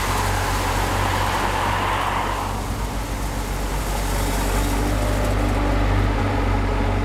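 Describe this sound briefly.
Engine of a 1992 Bateman Hi-Lo 2001 self-propelled sprayer running steadily as the machine drives.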